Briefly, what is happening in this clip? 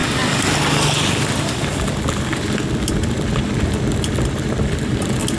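Steady low rumble of wind buffeting a phone microphone, mixed with tyre noise from a mountain bike rolling over rough, patched asphalt, with scattered knocks and rattles from bumps in the road.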